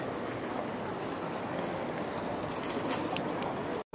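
Steady outdoor street noise, with two sharp clicks about three seconds in, a quarter of a second apart.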